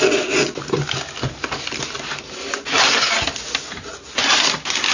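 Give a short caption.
HO-scale model locomotives running on track.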